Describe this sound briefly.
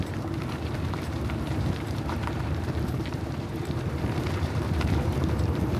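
Steady low rumble of wind and rolling noise from a bicycle being ridden.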